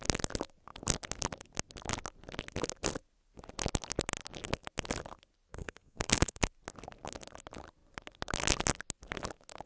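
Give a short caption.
Silicone bristle ear pick (a caterpillar-style ear-cleaning brush) slowly rubbed and twisted against the mesh grille of a stereo microphone capsule: close, scratchy rubbing in irregular strokes, with a few short pauses.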